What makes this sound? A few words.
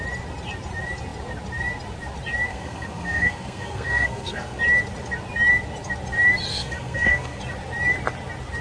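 bird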